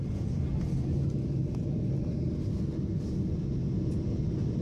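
Steady, loud low roar of a Boeing 777's jet engines and airflow heard inside the passenger cabin at a window seat, with a few faint ticks.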